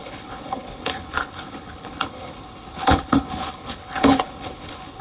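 A pink plastic storage case being opened and handled, giving a few short sharp clicks and knocks, the two loudest past the middle, with quiet in between.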